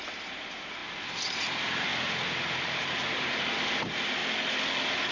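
Semi-truck's diesel engine idling steadily, muffled at first and getting louder about one and a half seconds in as the cab door opens. A single sharp knock about four seconds in.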